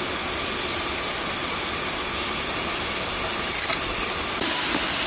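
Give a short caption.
Forest ambience.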